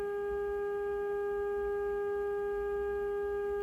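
A steady, unchanging test tone from the speaker of a 1946-47 Northern Electric Model 5000 tube radio. It is the signal generator's tone passing through the set while its IF transformer slugs are being tuned for a peak output.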